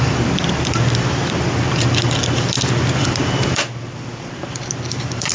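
A few light metallic clicks and taps from the parts of a spy camera pen being handled and fitted together, the sharpest just before four seconds in and a short cluster near the end, over a low steady hum.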